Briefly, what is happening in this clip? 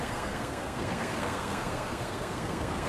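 Fast river water rushing over rocks through shallow rapids, a steady wash of noise, with some wind on the microphone.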